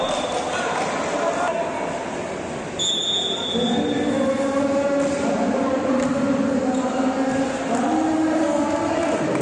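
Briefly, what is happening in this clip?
Volleyball being struck with sharp smacks during a rally in a large hall, over a crowd shouting and chanting with long held voices.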